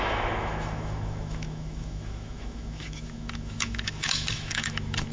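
The echoing tail of an air-rifle shot dying away, then a quick run of about six sharp mechanical clicks near the end, the sound of the Air Venturi Avenger PCP rifle's side lever being cycled to load the next pellet.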